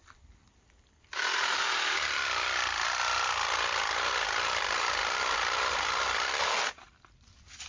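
Cordless power saw running steadily as it cuts through a woody roselle hibiscus stalk at its base. It starts suddenly about a second in and stops suddenly about five and a half seconds later.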